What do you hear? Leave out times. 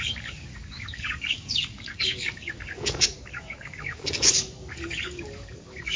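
Wild birds chirping in a garden.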